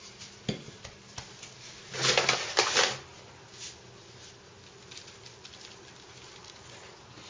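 Dough work on a wooden board: a single light knock of the wooden rolling pin under half a second in, then about a second of rustling around one and a half seconds in as the sheet of wax paper is handled, then only faint room hiss.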